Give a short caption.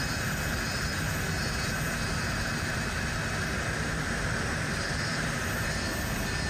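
Artificial waterfall pouring into a pool, a steady continuous rushing of water.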